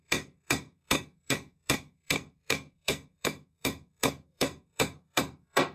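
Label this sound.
bread slicer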